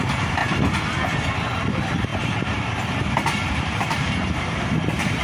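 Passenger train running along the track, heard from an open coach doorway: a steady rumble of the coaches' wheels on the rails.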